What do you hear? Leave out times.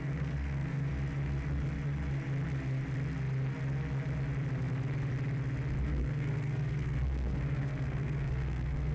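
Electric motors and propellers of a Pixhawk-controlled multirotor drone, heard close up through its onboard camera: a loud, steady hum with a rushing noise over it.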